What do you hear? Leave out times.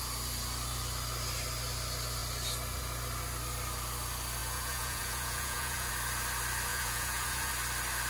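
California Air Tools oil-free twin-cylinder air compressor running on its first start, a steady motor-and-pump drone that is pretty quiet for a compressor.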